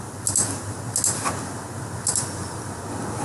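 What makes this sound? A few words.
computer mouse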